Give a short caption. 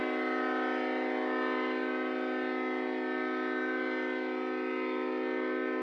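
Leslie S5T variable-orifice five-chime locomotive air horn blowing a steady chord.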